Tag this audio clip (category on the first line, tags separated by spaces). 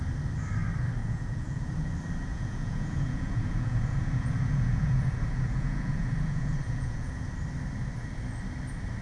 Soundscapes > Nature
raspberry-pi field-recording weather-data phenological-recording modified-soundscape alice-holt-forest sound-installation artistic-intervention data-to-sound soundscape nature Dendrophone natural-soundscape